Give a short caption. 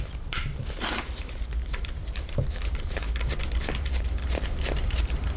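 Handling noise from gloved hands working on an opened vintage hair clipper's plastic housing and power cord: irregular clicks, taps and rustles, over a steady low hum.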